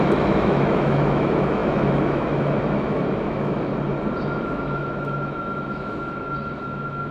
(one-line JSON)
{"title": "Rue du Château d'Eau, Bordeaux, France - Tramway UFO", "date": "2022-02-12 08:05:00", "description": "A real architectural UFO, the former “Caisse d’épargne” of the architects Edmond Lay, Pierre Layré-Cassou and Pierre Dugravier was built in 1977 and became in 2014 the brutalist building of Bordeaux classified as a historical monument.", "latitude": "44.84", "longitude": "-0.58", "altitude": "21", "timezone": "Europe/Paris"}